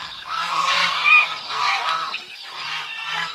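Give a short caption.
Geese honking loudly among a crowd of hungry farmyard fowl, ducks and chickens, calling for their overdue feed.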